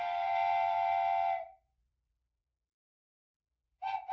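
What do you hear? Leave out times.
A chime whistle sounding several notes at once in a repeating pattern.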